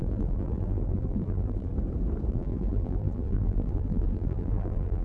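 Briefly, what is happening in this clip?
Sci-fi lava-planet ambience: a steady deep volcanic rumble with a few faint scattered crackles.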